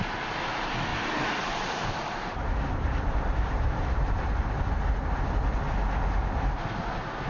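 Audi A6 ultra saloon driving past on an open road: steady tyre and wind noise, with a deep low rumble that comes in about a third of the way through and drops away near the end.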